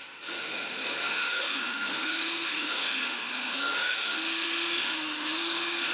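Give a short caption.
Sport ATV engine revving up and down while riding, its pitch rising and falling with the throttle.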